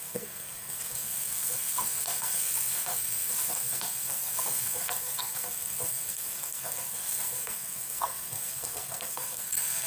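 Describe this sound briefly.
Onion, garlic and chopped tomato sizzling in a nonstick frying pan as they are stirred with a spatula, with repeated scrapes and taps against the pan.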